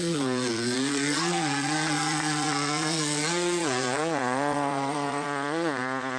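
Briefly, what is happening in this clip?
Enduro motorcycle engine revving hard on sand, its pitch dropping and climbing again several times as the rider works the throttle and shifts.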